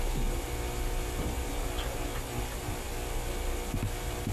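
Steady low electrical hum and hiss of a recording microphone, with a few faint clicks near the end.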